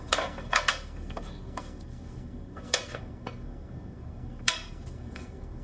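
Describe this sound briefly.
Scattered sharp metallic clinks and taps of tools and bolts against the steel sump guard and its brackets as it is fitted under the motorcycle's engine.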